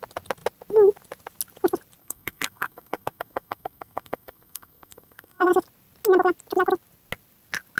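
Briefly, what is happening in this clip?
Close-up mouth crunching as rough white crumbly chunks are bitten and chewed: a dense run of small crisp crackles.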